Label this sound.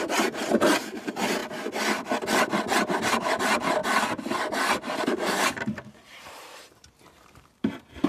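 hand plane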